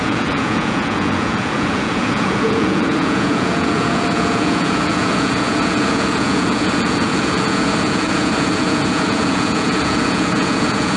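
ET41 two-unit electric locomotive standing powered up under the overhead wire with its auxiliary machinery running: a steady whirring hum that grows a little louder about two and a half seconds in. It is being tested after a main overhaul and modernisation.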